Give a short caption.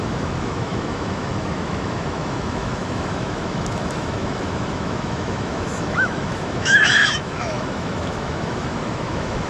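Steady rush of river water flowing past the bank.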